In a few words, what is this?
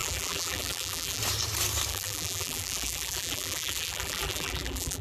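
foliage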